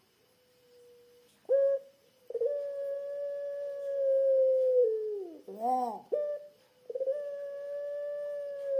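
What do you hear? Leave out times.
Puter pelung collared dove cooing.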